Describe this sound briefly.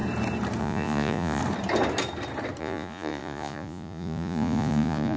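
Caterpillar GP35NM propane forklift: a reversing alarm beeps several times over the running engine.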